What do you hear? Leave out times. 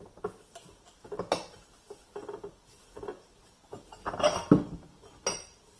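Steel pipe sections, a steel shaft and flat discs being handled and fitted together on a metal bench top: scattered clinks and knocks.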